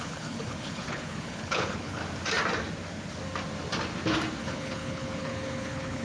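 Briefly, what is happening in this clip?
JCB JS-series tracked excavator's diesel engine running steadily under load while its bucket digs and scrapes into a rocky slope. About a dozen irregular sharp knocks and clatters of stone striking the bucket and falling rock.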